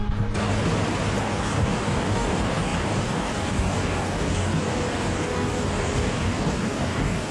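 Small jungle waterfall pouring into a rock pool: a steady, even rush of falling water that sets in abruptly about half a second in.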